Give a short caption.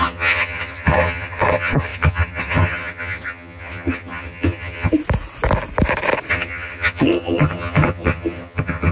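Close-up handling noise as a kitten paws at, mouths and rubs against a phone: scratchy rustling of fur on the microphone with many sharp taps and knocks.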